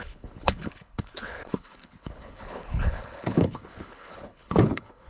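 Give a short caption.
Axe splitting firewood.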